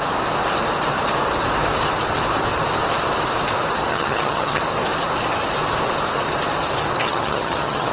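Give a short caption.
Heavy rain pouring down in a steady, dense hiss with no let-up.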